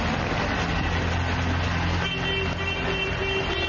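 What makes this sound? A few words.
road traffic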